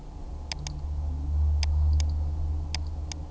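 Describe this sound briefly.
Computer mouse button clicks, about a dozen sharp clicks, several in quick pairs, as path points are placed and dragged.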